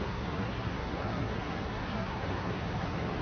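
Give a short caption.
Wenatchee River rushing, running high with spring run-off.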